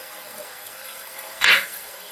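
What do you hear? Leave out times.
Bricklaying sounds: sharp knocks and a quick run of about six taps of a hammer on fireclay brick as it is set in place on the firebox wall.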